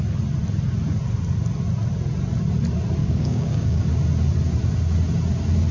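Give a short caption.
Steady low rumble of an engine running, with a thin constant high-pitched tone above it.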